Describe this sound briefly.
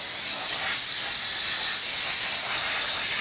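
Diesel-fired steam cleaner's nozzle jetting steam with a loud, steady hiss.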